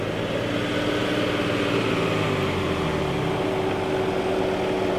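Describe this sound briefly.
Mercedes-Benz G-Class engine running at low speed.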